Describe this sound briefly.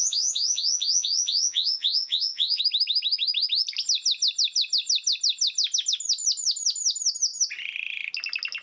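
Spanish Timbrado canary singing in two bouts.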